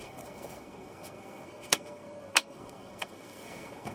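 Plastic clicks of a car sun visor being moved on its pivot: two sharp clicks about two-thirds of a second apart near the middle, with a couple of fainter clicks around them.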